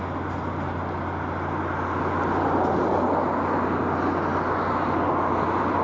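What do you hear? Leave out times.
Long intermodal container freight train rolling past: a steady rumble and rattle of wagon wheels on the rails, over a constant low drone.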